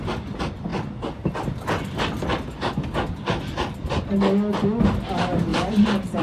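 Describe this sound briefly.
A passenger coach of a steam-hauled train running along the track.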